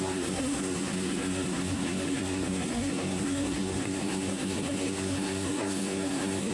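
Propeller aircraft's engines droning steadily with a regular low throb, heard inside the cockpit during the final approach to landing.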